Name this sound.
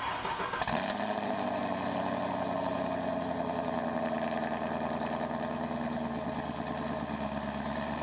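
car engine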